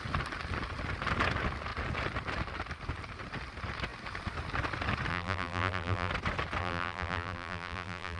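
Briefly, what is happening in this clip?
Speedboat under way: a low engine and hull rumble under a crackling hiss of rushing, splashing water, with wind on the microphone.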